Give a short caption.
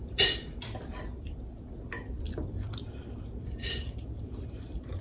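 Close-up chewing and mouth sounds of someone eating breakfast food, with scattered small clicks of a metal fork on a ceramic plate.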